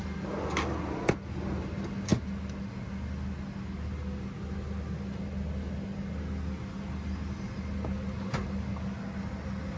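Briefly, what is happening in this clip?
Steady drone of a Boeing 777-300ER airliner cabin.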